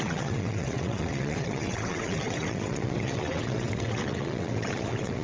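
Steady wind buffeting the microphone, with small waves lapping against a concrete-block shoreline over a low, steady rumble.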